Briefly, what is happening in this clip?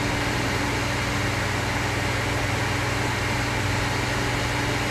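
Steady white and pink noise hiss with a constant low hum underneath, unchanging throughout.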